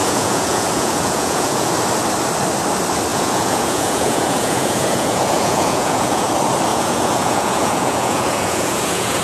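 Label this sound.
floodwater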